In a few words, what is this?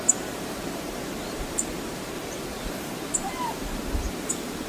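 river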